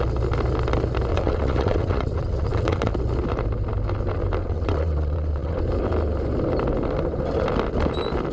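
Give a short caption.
Sprint car's V8 engine running steadily at low speed with the car rolling slowly, a loud, rough low-pitched sound.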